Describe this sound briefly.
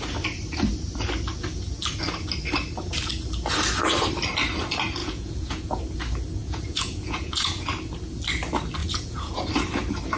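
A person biting into and chewing juicy watermelon close to the microphone: irregular wet crunches and mouth sounds.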